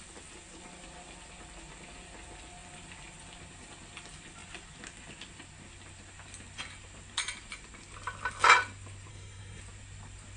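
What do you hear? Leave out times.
Oil sizzling steadily as a breadcrumb-coated ice-cream ball deep-fries in an aluminium wok.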